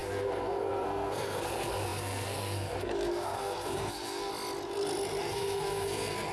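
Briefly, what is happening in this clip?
Multico hollow chisel mortiser running, its electric motor humming steadily while the revolving auger and square chisel are plunged into the timber again and again, cutting with a rasping, chip-clearing sound that swells with each of about half a dozen plunges.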